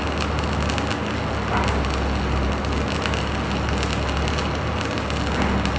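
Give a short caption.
Stick-welding (shielded metal arc) electrode arc crackling and sizzling steadily while a bead is run along a vertical seam, over a steady low hum.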